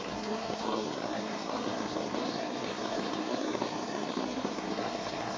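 Beach buggy engine running at a steady pitch as the buggy drives along the sand, under an even rush of wind noise.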